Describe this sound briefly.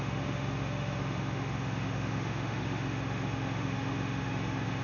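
The small petrol engine of a hydraulic powerpack starts and runs steadily.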